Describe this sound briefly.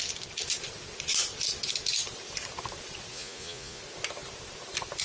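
Small metallic clicks and clatters of a precision screwdriver and its bits being handled and fitted to the screws of a folding knife.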